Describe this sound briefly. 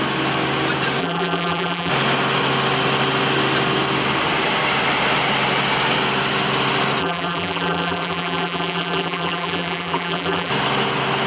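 Robinson R44 Raven I helicopter's six-cylinder Lycoming piston engine and rotors running, heard from inside the cabin: a steady rushing noise under an even hum.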